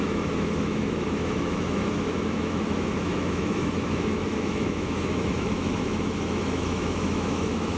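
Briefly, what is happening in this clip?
Komatsu PC210 excavator's diesel engine running steadily at close range, a constant low drone with a humming tone.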